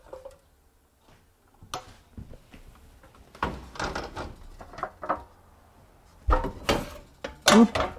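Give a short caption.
Metal baking pans clanking and clattering as they are handled and set down.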